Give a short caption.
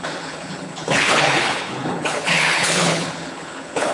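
Metal pail lid crimping machine with its conveyor running.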